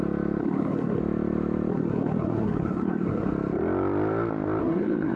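Pit bike's small single-cylinder engine running steadily, then revved up and down briefly about three and a half seconds in.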